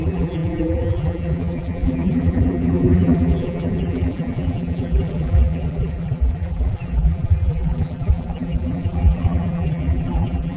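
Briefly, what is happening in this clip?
Outdoor evening ambience.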